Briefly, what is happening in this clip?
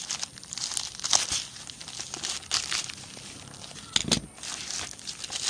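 Plastic mailer bag crinkling and tearing as it is cut and pulled open by hand, in irregular rustles.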